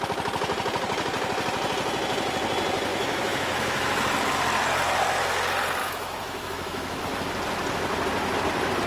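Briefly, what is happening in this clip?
Vintage vehicle engine running with a rapid, even train of popping exhaust beats.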